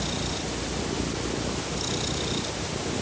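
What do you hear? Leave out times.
Domestic cat purring contentedly: a faint, low, steady rumble.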